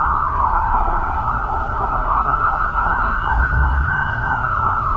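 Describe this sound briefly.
Emergency-vehicle siren wailing.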